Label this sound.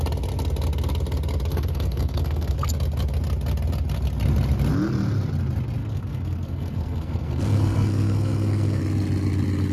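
truck engine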